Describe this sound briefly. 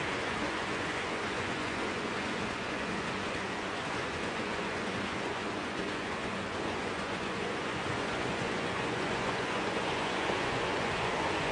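Hornby OO gauge Class 43 HST model train running on the layout's track.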